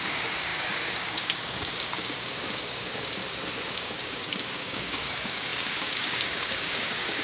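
Steady rain falling from a hurricane, an even hiss with scattered sharp ticks of drops.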